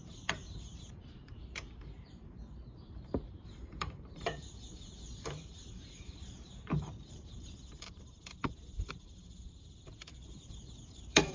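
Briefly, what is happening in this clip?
Hand tools working on a scooter's CVT: a socket and torque wrench on the pulley nuts, and a pulley holder tool against the variator, giving scattered sharp metal clicks and clacks.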